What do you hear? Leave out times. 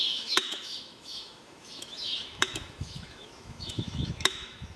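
Hand oil pump being worked to push gear oil through a hose into a manual gearbox.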